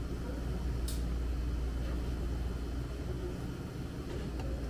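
Steady low hum of room background noise, with a single light click about a second in.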